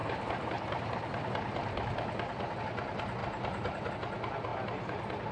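Small narrow-gauge internal-combustion locomotive engine running steadily with an even, rapid low pulse.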